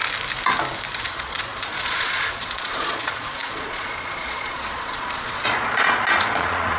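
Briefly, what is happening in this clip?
Kimchi quesadilla sizzling in a frying pan, in two loud hissing stretches, with a few clicks and knocks of the spatula and pan.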